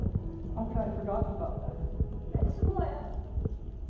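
Actors speaking short lines of dialogue, with a scatter of dull knocks and taps, several close together in the second half.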